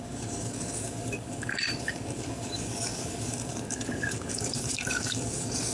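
Lemon half being squeezed in a hand-held citrus press over a saucepan: a short click about one and a half seconds in as the press closes, then faint dripping of juice into the sauce near the end.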